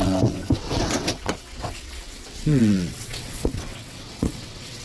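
Handling noises: a scatter of sharp clicks and knocks as things are moved about and taken from a cabinet, with two short wordless vocal sounds from a man.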